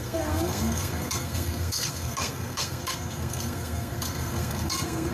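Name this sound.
frying food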